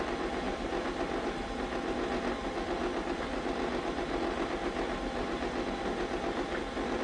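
Artillery Sidewinder X2 3D printer printing honeycomb infill at 40 mm/s: its stepper motors hum in steady tones with a rapid, constant ripple, from the very fast back-and-forth direction changes of the X and Y axes.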